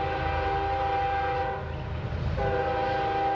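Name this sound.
train horn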